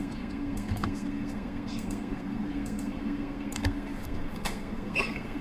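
Scattered clicks and taps of a computer keyboard being worked, over a steady low hum.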